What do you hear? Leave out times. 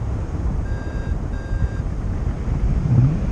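Wind rushing over the microphone in flight.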